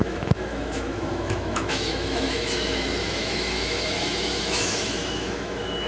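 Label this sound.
hand dryer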